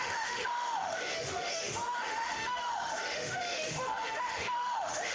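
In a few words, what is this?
crowd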